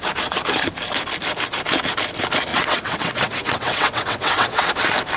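Steel flat roof bar scraping and prying under asphalt shingles in quick, repeated strokes, working loose shingles held down by their sticky adhesive underside.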